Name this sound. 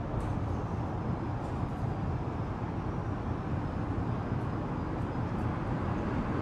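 traffic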